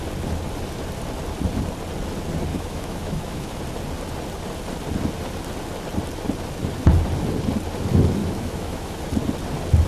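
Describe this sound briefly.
Heavy rain drumming on a car roof: a steady hiss with frequent, irregular dull thumps, some of them loud.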